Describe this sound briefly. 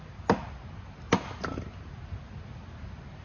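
Wood being chopped.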